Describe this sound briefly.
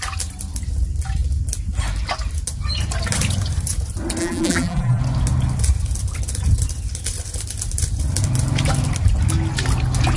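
Water splashing and sloshing in a steel basin as hands scrub and turn whole fish, with drips and trickles of water.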